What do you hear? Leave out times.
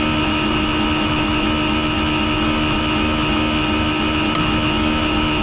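Steady electrical hum from the recording setup, with a few sharp mouse clicks.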